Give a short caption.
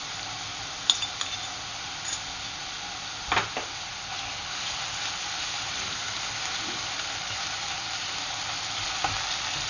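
Onion, garlic and ginger pastes sizzling steadily in hot oil in a non-stick pan.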